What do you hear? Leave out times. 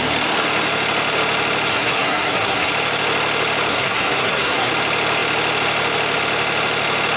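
Wood-Mizer LT50 Wide portable sawmill engine running steadily.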